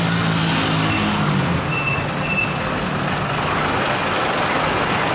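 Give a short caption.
Road traffic noise, swelling and fading as vehicles pass.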